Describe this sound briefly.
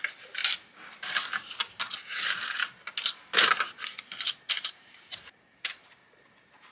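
Kitchen handling noises: spells of rustling, tapping and clinking with short pauses between.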